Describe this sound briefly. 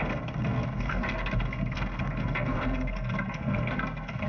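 Motorcycle engine running steadily while riding.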